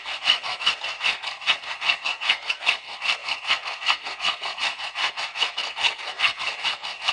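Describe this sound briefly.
Agawa Canyon Boreal21 folding bucksaw cutting through a standing tree trunk with quick, even back-and-forth strokes: the back cut just above the felling notch.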